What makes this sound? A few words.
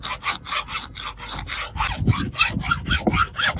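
file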